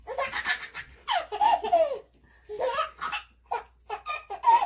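A baby laughing hard in a quick run of separate bursts of giggles and belly laughs.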